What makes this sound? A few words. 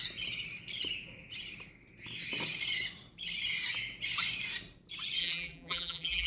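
budgerigar chick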